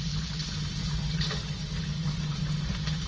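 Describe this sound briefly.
Large steel wok on a gas burner hissing and sizzling in waves as it throws off steam.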